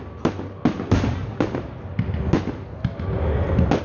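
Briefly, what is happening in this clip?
Fireworks display.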